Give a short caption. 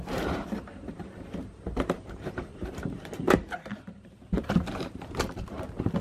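Cardboard shipping box being opened and handled: irregular scrapes, rustles and sharp knocks as the packaging is pulled about and a boxed caster board is slid out.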